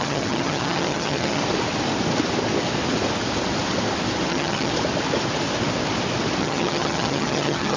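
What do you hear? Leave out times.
Muddy runoff from heavy rain rushing over a small eroded waterfall and down a gully: a steady rush of water.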